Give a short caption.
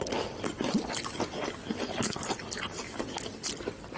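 Close-up crunching and chewing of crispy fried chicken: dense crackling bites of the fried coating and wet, continuous mouth sounds.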